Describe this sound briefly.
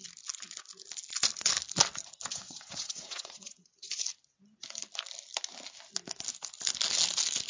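Plastic shrink-wrap being torn and peeled off a DVD case. Scattered crackles and clicks come first.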